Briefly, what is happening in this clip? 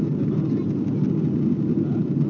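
Steady cabin noise of a Boeing 777-300ER climbing after takeoff: the drone of its GE90 engines and rushing airflow heard from inside the cabin, loud and low-pitched without a break.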